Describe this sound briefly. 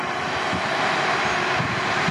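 Massey Ferguson S8740 tractor pulling a Massey Ferguson 2270XD large square baler, a steady drone of engine and baler machinery with a faint held note under it.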